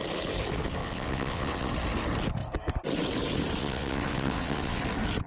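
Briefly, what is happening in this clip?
Loud, steady rolling noise of a small camera-carrying toy car running fast down a plastic race track, with the camera mounted right on the car.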